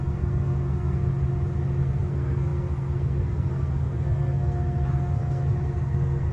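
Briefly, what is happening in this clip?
Liebherr R 9300 mining excavator's diesel engine and hydraulics running steadily as the bucket is moved, heard from inside the operator's cab: a constant low hum with a few fixed tones above it.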